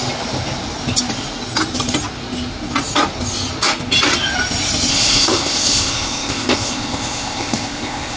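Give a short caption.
Hand-lever interlocking clay brick press being worked.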